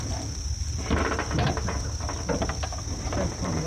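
Steady high-pitched drone of an insect chorus, crickets, over quiet outdoor background, with a short rustle and a sharp click about one and a half seconds in.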